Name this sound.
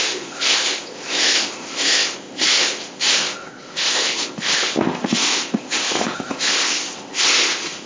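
plastering tool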